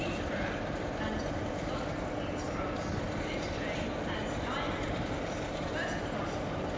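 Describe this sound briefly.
Diesel locomotive engine running steadily as the locomotive creeps toward the platform: a low rumble with a held hum, with people's voices faintly over it.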